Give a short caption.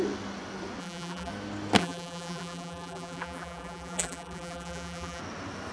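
Honour guard rifle drill: sharp, irregularly spaced clacks and smacks as rifles are slapped, caught and grounded on the stone pavement and boot heels strike, some with a short ring. A steady low background rumble runs underneath.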